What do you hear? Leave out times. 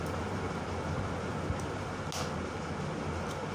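Steady hum of an electric fan running in a small room.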